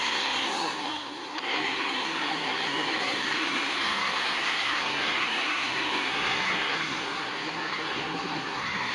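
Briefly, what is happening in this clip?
Italian fire engines pulling out and driving off, their engines running loudly.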